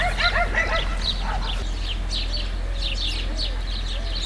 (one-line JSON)
{"title": "Pothières, France - Silo", "date": "2017-07-31 14:20:00", "description": "Near a big wheat silo, rain is trickling from a metallic wall. Just near, some small dogs are barking at every fly taking flight. Sparrows are singing.", "latitude": "47.92", "longitude": "4.52", "altitude": "196", "timezone": "Europe/Paris"}